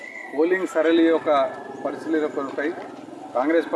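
A man's voice speaking Telugu into a close microphone, two short phrases with a pause between them.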